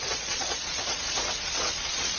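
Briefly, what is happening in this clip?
Pressure washer wand blasting water against caked mud on a truck's wheel arch, chassis and wheel rim: a steady loud hiss with water and mud splattering, over a low hum.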